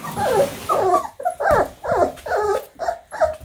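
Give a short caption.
A litter of four-week-old puppies whining and yipping, many short high calls overlapping in two busy stretches with a quieter gap between them.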